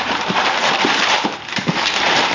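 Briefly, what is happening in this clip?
Gift wrapping paper being torn and crumpled by several people at once: a continuous run of rips and crinkles.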